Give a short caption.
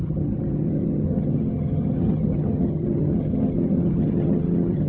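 A motor vehicle engine running, its pitch rising and falling as the revs go up and down.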